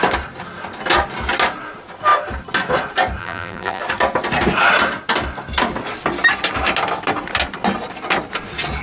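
Hands folding spliced wires and plastic wire nuts into a sheet-metal exhaust fan housing: irregular clicks, taps and light knocks against the metal, with rustling of the wires in between.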